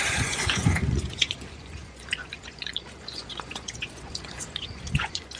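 A wooden pole punching the cap of grape skins down into fermenting grape must: wet squelching and sloshing as it plunges, with small scattered pops and drips from the fermentation.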